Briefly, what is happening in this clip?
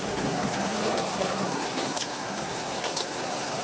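Wildfire burning through forest brush and timber: a steady crackle and hiss of burning wood.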